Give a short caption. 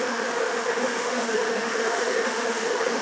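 Honeybees buzzing at a hive entrance: the steady hum of many bees flying in and out around the landing board.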